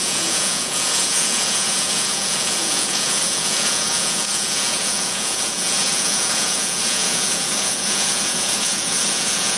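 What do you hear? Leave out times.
Electric arc welding on steel pipe.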